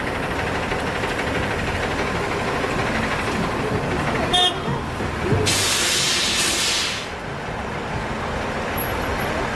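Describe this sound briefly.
City street traffic at an intersection, with vehicle engines running throughout.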